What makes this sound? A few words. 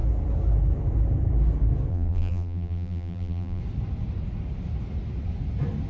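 ferry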